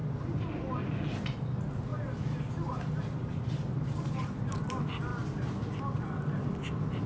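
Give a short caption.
Two Yorkshire terriers play-fighting, giving small whines and yips among scattered short clicks, over a steady low hum.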